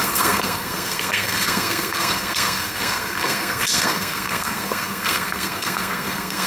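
Jack Russell Terrier puppies tussling over a rubber chew toy: faint scuffling with scattered light clicks and knocks of the toy, the sharpest about three and a half seconds in.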